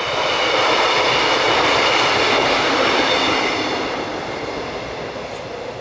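A vehicle passing by: a loud, steady rushing that builds to a peak about two seconds in, then slowly fades away, with a faint high whine running through it.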